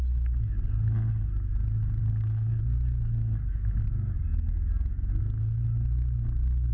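Can-Am Maverick side-by-side's engine running at low revs, its drone swelling and easing off as the throttle changes, with a knock about a second in as the vehicle jolts over the rough trail.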